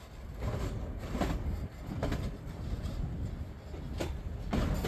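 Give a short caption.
Unpowered Alstom Coradia Stream electric train cars being towed slowly past, their wheels clicking irregularly over rail joints and points over a steady rolling noise.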